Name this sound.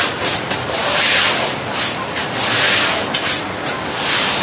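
chewing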